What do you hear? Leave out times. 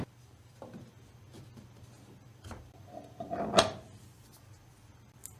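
Plastic parts knocking and rubbing as a 3D-printed end cap is fitted and pressed onto the open end of a PVC pipe fitting.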